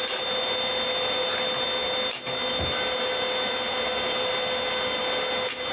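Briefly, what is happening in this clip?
MIG welder laying weld beads on steel: a steady welding noise, broken off by four short pauses between runs.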